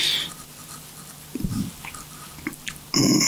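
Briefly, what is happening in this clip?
A man's short breaths and effort noises.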